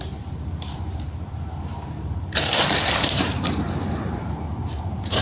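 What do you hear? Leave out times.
Dried fenugreek leaves (kasuri methi) being shaken out of a cardboard packet into a glass bowl of flour.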